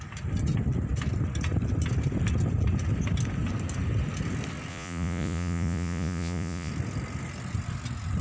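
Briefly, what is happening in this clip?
Wind buffeting the microphone of a camera carried on a moving bicycle.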